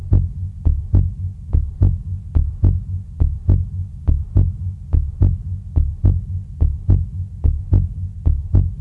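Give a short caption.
Recorded heartbeat sound, a steady, even rhythm of deep beats.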